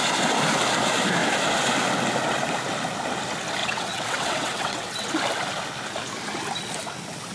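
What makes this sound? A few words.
dog swimming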